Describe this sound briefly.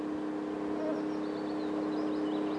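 Engine of an approaching Ttm3 track work train, a steady drone growing slowly louder.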